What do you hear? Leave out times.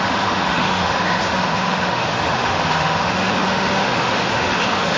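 Engine of a vintage crawler tractor running steadily as it moves slowly past, a constant low hum with no change in pace.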